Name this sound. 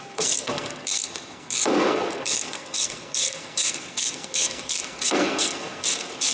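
ratchet wrench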